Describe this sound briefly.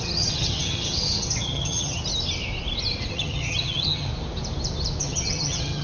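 Several songbirds singing over a low steady rumble.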